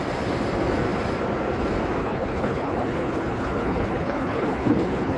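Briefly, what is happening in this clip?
Train running steadily along the line, heard from on board: continuous running noise with a few louder knocks from the wheels over rail joints.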